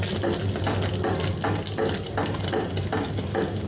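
A silicone spatula stirring thick, bubbling rice pudding (phirni) in a non-stick pan: a run of soft clicks and plops, about two or three a second.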